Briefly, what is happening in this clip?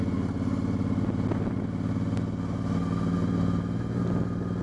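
Motorcycle engine running steadily while the bike cruises at low speed, heard from the rider's position.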